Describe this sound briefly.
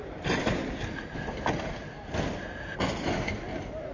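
A 1964 Chevrolet Impala lowrider hopping on its hydraulics: a run of sharp thumps and bangs, about ten at irregular spacing, as the car is thrown up and lands, over crowd chatter.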